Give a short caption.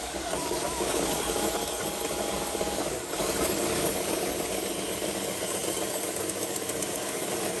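A drill spinning a Milwaukee Hole Dozer bi-metal hole saw through the steel panel of a car's rear hatch, the teeth grinding and screeching steadily as they cut the metal.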